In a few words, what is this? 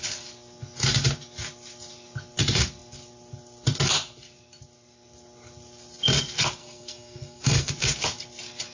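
knife chopping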